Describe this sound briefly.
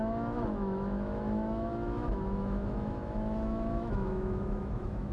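Ferrari 458 Spider's naturally aspirated V8 under way with the roof down, its pitch repeatedly rising under acceleration and dropping at each gear change. Wind and road noise run underneath.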